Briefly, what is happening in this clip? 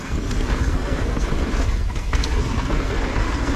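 Mountain bike rolling fast down a dirt trail: knobby tyres crunching over dirt and roots, the bike's chain and suspension rattling with many small clicks and knocks. Heavy wind rumble on the camera microphone.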